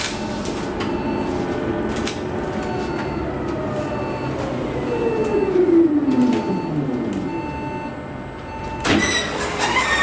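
Proterra Catalyst battery-electric bus heard from inside while driving: steady road rumble with the electric drive's whine, which glides down in pitch around the middle. Near the end there is a sudden knock, and the whine then rises again.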